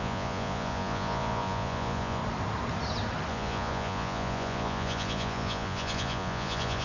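Small songbird calling: a single short high chirp, then about halfway through a few seconds of rapid, dry twittering in short bursts, over a steady outdoor hiss.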